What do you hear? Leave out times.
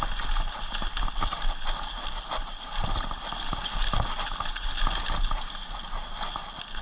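Rocky Mountain Thunderbolt mountain bike ridden fast over a dirt forest trail: tyres running over dirt and leaves, with constant small rattles and knocks from the bike and a low rumble over the bumps.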